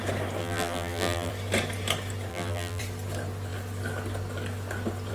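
Wire whisk beating thick cake batter in a glass bowl, its wires clicking irregularly against the glass. A steady low hum runs underneath.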